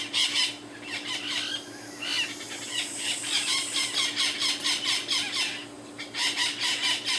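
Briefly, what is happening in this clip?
Abaco parrots, the Bahamas race of the Cuban amazon, calling with rapid, repeated shrill squawks and squeals.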